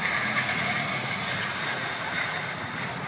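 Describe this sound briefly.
Electric motor and drivetrain of an RC rock crawler whining steadily as it crawls over a dirt mound.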